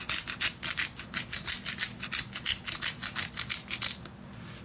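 Salt shaker being shaken over raw chicken thighs on a plate: a fast, even rattle of about six shakes a second, stopping about four seconds in.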